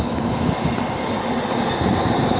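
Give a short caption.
Steady low rumble of city traffic and ambient noise, with a few faint steady hums in it.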